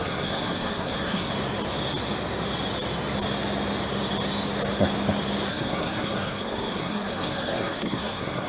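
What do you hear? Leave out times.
Steady high-pitched insect chorus, chirring without a break. Under it runs a faint low hum.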